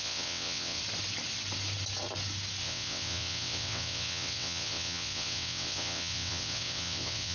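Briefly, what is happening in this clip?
Pork and chicken pieces sizzling in oil in a steel wok over a wood fire, a steady hiss.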